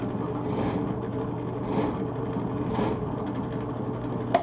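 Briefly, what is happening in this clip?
Small clicks and taps of a bit being fitted into a drill press chuck.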